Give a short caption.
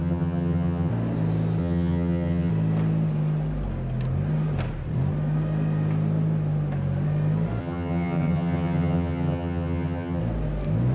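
Engine of a small ride-on manure scraper running steadily as it is driven along a barn alley scraping manure. Its pitch dips and recovers a few times.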